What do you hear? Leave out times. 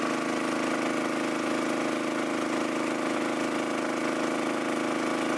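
The 6.5 hp four-stroke petrol engine of a WP 30 motor water pump running steadily under load while pumping.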